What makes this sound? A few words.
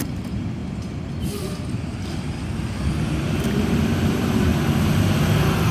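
garbage truck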